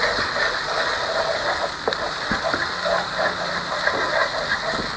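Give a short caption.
Beaten egg sizzling and crackling in hot oil in a non-stick wok, with small irregular clicks and scrapes from a wooden spatula scrambling it.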